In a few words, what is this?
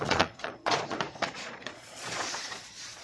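paper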